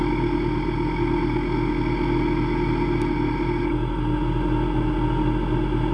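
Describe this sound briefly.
Hobby CNC lathe turning aluminium at 2500 RPM with a CCGT chipbreaker carbide insert: the spindle and drives run with a steady whine under the cutting noise.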